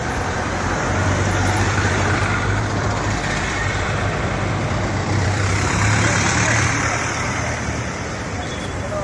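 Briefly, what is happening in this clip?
Road traffic passing.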